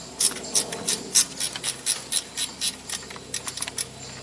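Hand ratchet wrench clicking in quick, uneven strokes, about three to four clicks a second, as an engine mounting bolt is turned. A steady low hum sits underneath.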